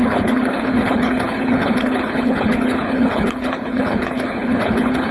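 High-volume printer running and feeding printed pages into its output tray: a steady mechanical whir with a rhythmic pulsing hum and a few sharp clicks.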